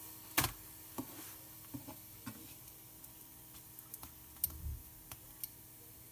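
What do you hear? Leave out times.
Plastic slotted spatula knocking and tapping against a nonstick frying pan as a msemen flatbread is flipped over and pressed down.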